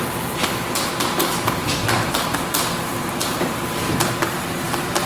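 Chalk writing on a chalkboard: an irregular run of sharp taps and short scratches as letters are formed, the loudest tap right at the start. A faint steady hum lies underneath.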